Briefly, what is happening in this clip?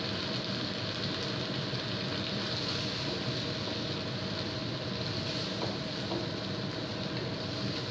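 Chicken curry with freshly added coconut milk sizzling and simmering in a wok, stirred with a wooden spatula.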